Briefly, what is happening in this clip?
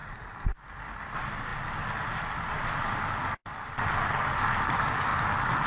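Chicken pieces bubbling and sizzling in their own yogurt-and-chicken juices in a pan over high heat, the liquid cooking down toward dry.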